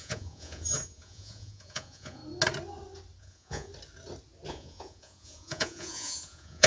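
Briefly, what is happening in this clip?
Plates being picked up, turned over and set back down on a shelf: a scattering of light clicks and clacks.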